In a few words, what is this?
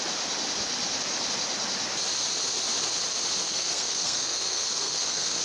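river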